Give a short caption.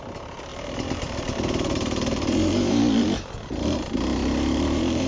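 Beta enduro motorcycle engine revving in repeated bursts as the throttle is opened and shut on a rocky climb.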